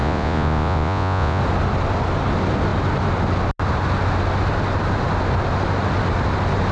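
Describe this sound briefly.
Zenith STOL 750 light aircraft in flight, heard from a camera mounted out on the wing: a steady engine-and-propeller drone under a loud rush of airflow over the microphone.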